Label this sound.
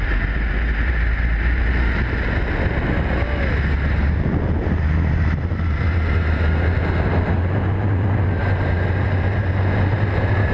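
zip line trolley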